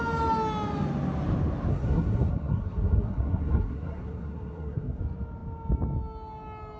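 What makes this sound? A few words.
fire engine siren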